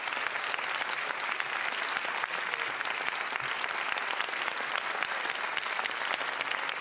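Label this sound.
audience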